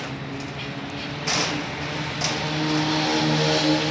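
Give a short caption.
Athens light-rail tram running past on its track: a steady rolling noise with a faint high steady whine, and several sharp clicks as the wheels run over rail joints and points.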